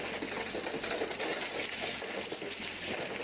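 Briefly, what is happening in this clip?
Heavy diesel earthmoving machinery at work.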